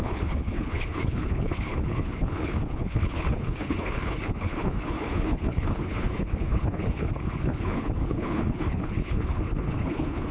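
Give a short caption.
Wind buffeting the microphone at the open window of a moving passenger train, over the steady running noise of the train on the rails.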